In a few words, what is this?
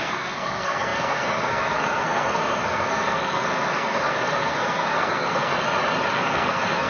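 blowtorch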